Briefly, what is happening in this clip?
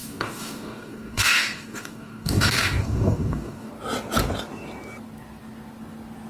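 Hard PVC model parts being handled and set down on a cutting mat.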